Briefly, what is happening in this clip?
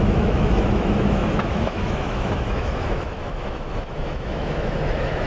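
Boeing 747-8's four GEnx turbofan engines running loud through touchdown and the landing roll, a steady jet rush over a deep rumble.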